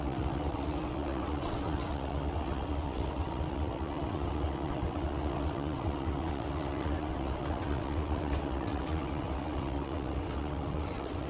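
Cabin noise of a Kawasaki–CRRC Sifang CT251 metro train running at speed through a tunnel: a steady rumble of wheels on rail with a constant hum and a few light ticks in the last few seconds.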